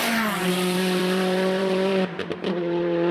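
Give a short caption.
Race-tuned touring car engines at full throttle on a hillclimb, revving hard through the gears: each climb in pitch ends in a sharp drop at the gear change, over and over, as the cars pass one after another. Tyres squeal in the corners.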